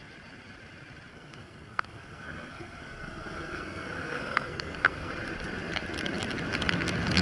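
Wind and rain noise on a motorcycle-mounted camera's microphone while riding in heavy rain, with raindrops tapping on it. The noise grows gradually louder, and the tapping thickens in the second half.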